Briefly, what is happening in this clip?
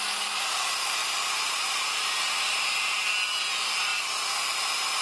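Handheld electric die grinder running at a steady high speed, its bit boring into soft carved wood to sink a pupil hole in an eye. The sound is an even, unchanging high whine with hiss.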